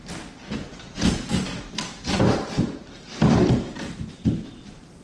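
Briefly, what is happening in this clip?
A run of knocks and thuds as the cardboard-and-board base of a knock-down sofa section is handled and pressed into place.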